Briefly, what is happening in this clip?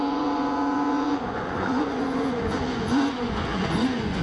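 Rally car engine revving hard, its pitch rising and falling again and again through gear changes.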